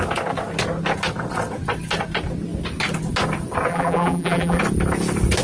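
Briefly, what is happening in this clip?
Scattered light clicks and knocks at an irregular pace, over a faint low steady hum.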